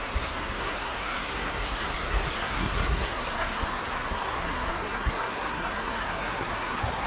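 Creek water rushing steadily, with a few short low thumps about two and a half and four and a half seconds in.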